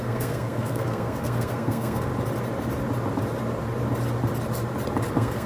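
Mechanical pencil writing on lined notebook paper: faint, irregular scratchy strokes of the lead, over a steady low hum.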